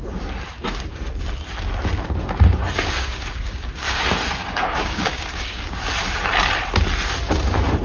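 Soapy sponges being squeezed and wrung by hand in a basin of thick suds: soft wet squelching and hissing foam that swells and fades with each squeeze, with a sharper thump about two and a half seconds in.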